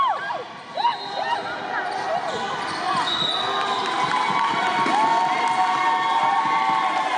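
Sneakers squeaking on a hardwood gym floor, a sharp squeal right at the start and shorter chirps after it, with a basketball bouncing and players and spectators calling out in a large gym.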